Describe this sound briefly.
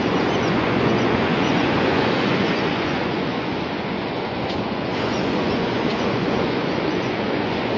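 Ocean surf breaking and washing up a sandy beach, a steady rush that swells and eases.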